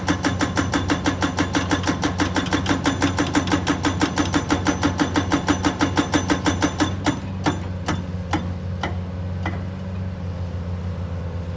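Hydraulic rock breaker on a Cat 336D excavator hammering hard rock with rapid, evenly spaced blows, about five a second, stopping about six and a half seconds in. A few single blows follow, then only the excavator's diesel engine running steadily.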